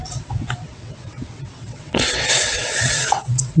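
A few faint clicks from a tablet's on-screen keyboard as a finger taps the keys, then a soft hiss lasting about a second, starting about two seconds in.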